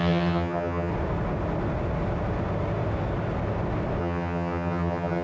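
Steady drone of a Comco Ikarus C42C ultralight's engine and propeller in level cruise, heard from inside the cabin.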